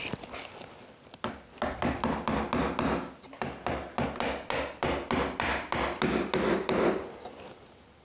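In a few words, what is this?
chisel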